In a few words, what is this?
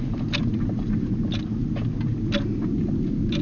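clock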